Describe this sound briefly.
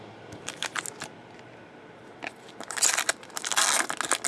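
Foil trading-card pack wrapper being pulled open and crinkled by hand.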